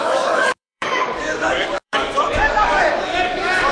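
Several voices talking and calling out over one another in a large hall. The sound cuts out to silence twice, briefly, about a second in and again about two seconds in.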